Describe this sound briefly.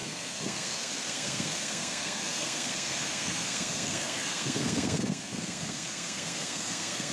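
Chitrakoot Falls, the Indravati River dropping about 90 metres: a loud, steady rush of falling water.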